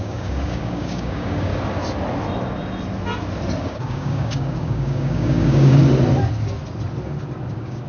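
A motor vehicle's engine passing close by, growing louder to a peak about six seconds in and then fading, over steady street traffic noise.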